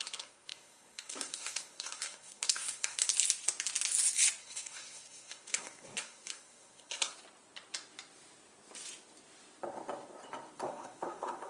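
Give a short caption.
Paper powder sachets crinkling and rustling as they are handled, torn open and shaken out into a china mug.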